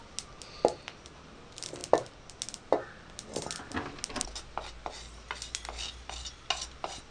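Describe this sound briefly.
Wooden spatula stirring and scraping mustard, fenugreek and cumin seeds as they dry-roast in an iron kadai, with many irregular sharp clicks and scrapes.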